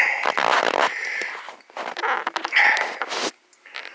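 A man's voice: a drawn-out groan trailing off just after the start, then breathy exhales and low muttering mixed with scattered clicks and rattles of a phone being fitted into a stand.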